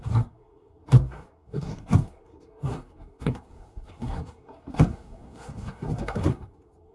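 Jigsaw puzzle pieces knocking and rustling on a tabletop as a dog noses and mouths through them: irregular soft knocks, about one a second, that stop about six and a half seconds in.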